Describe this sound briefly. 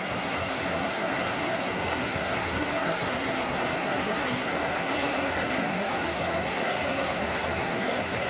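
Dornier 328-100's twin turboprop engines running at taxi power: a steady low propeller hum under a turbine hiss, growing gradually louder as the aircraft approaches.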